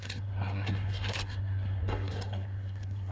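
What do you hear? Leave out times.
A vehicle engine idling with a steady low hum, while fishing rods and gear are handled and set in place, giving scattered knocks and rattles.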